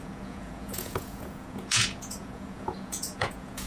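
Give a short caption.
A hand patting, pressing and crumbling kinetic sand on a tabletop.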